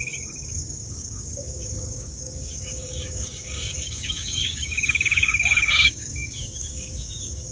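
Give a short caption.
Insects droning steadily.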